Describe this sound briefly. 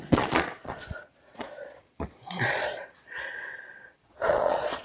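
A person breathing hard in wheezy, breathy gasps while straining at heavy work, with short gaps between the breaths.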